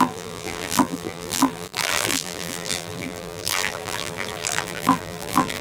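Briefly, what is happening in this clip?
Knife chopping food on a cutting board.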